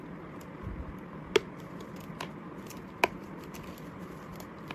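JBL Go portable speaker being handled as its grille cover is pressed back onto the case: two sharp clicks about a second and a half apart, with a few fainter ticks and rustles.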